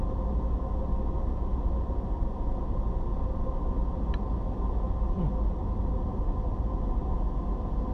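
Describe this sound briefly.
Steady low rumble of a car driving, heard from inside the cabin: engine and road noise with a faint steady hum. A few faint clicks sound now and then.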